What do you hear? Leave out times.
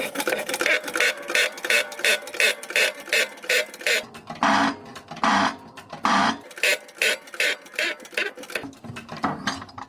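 Runs of rapid, regular metallic clicking, like a ratchet, with clanks and knocks of steel tools and parts as a crankshaft is set up in a hydraulic shop press.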